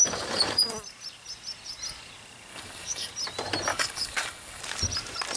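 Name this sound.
barn door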